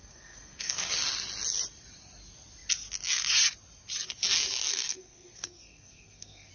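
Edge of a hollow-ground SUP9 spring-steel knife slicing through a dry bamboo sheath, several dry rasping cuts with short pauses between them: a sharpness test of the blade.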